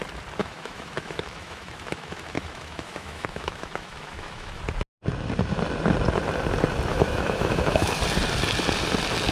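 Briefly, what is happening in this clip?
Chicken frying in a pan over a campfire in the rain: an even sizzling hiss dotted with small ticks and pops.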